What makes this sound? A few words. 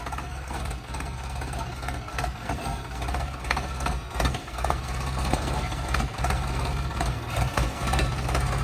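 tractor engine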